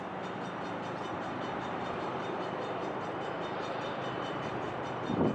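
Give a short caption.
Approaching freight train led by GE ES44 diesel-electric locomotives, a steady rumble of engines and wheels that grows louder as it nears.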